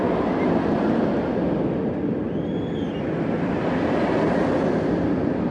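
Steady rushing noise of a roller coaster train running along its track, with wind rushing past. About two and a half seconds in there is a brief faint high rising-and-falling squeal.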